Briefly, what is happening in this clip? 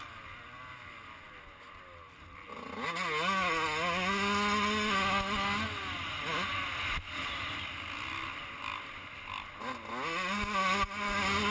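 Dirt bike engine heard from on board while riding a motocross track, revving up and dropping back again and again as the rider works the throttle and gears.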